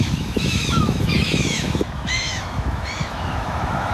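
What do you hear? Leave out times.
A bird calling over and over.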